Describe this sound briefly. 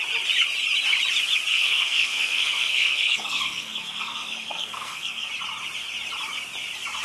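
A shed full of young broiler chicks peeping continuously in a dense high-pitched chorus, with scattered lower chirps through it.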